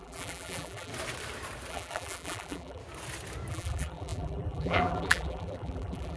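Aluminium foil crinkling as it is folded and pressed around a rack of beef back ribs on a smoker grate. About four and a half seconds in there is a brief pitched sound, followed by a single sharp click.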